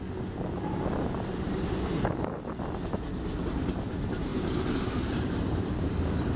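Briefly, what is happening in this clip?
Double-stack container well cars of a BNSF freight train rolling past: a steady rumble of steel wheels on rail.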